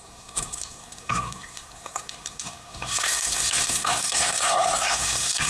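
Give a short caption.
Sliced onions frying in hot oil in a clay pot.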